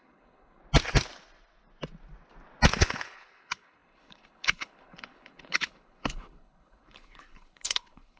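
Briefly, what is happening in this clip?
Scoped Ruger 10/22 .22 rimfire rifle firing a string of shots at an uneven pace.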